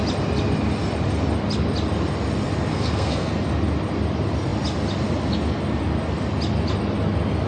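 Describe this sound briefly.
Steady hum of a high-rise housing estate, with birds chirping now and then in short, high calls.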